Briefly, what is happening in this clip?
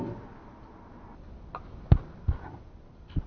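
A scattering of short, sharp clicks and knocks at irregular intervals over a quiet background.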